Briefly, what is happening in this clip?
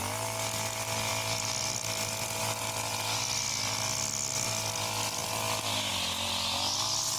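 Backpack brush cutter's small engine running hard while its blade cuts through tall grass.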